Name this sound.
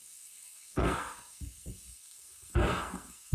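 knock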